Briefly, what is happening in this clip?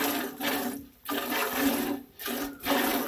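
Milk squirting in repeated jets into a stainless steel stockpot as a cow is milked by hand, two milkers working the teats in a steady rhythm of short splashy squirts.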